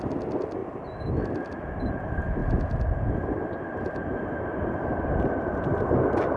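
Jet noise from a Boeing 787-9 Dreamliner's Rolls-Royce Trent 1000 engines: a steady rush of engine noise with a faint high whine held through the middle, growing louder over the last few seconds.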